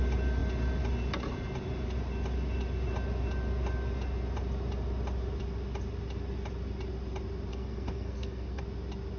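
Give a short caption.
Empty coal train of hopper cars rolling past a grade crossing, wheels rumbling on the rails.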